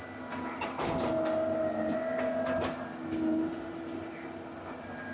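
Cat 309 CR mini excavator's engine and hydraulics running steadily with a whine while it pushes brush in a burn pile. A sharp knock comes about a second in, and a few lighter knocks follow near the three-second mark.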